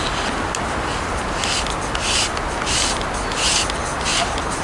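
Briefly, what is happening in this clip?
Hands working a Canon 5D Mark II DSLR and its lens on a tripod.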